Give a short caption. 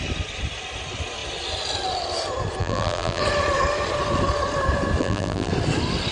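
Traxxas TRX-4 radio-controlled crawler's electric motor and gearbox whining as it drives.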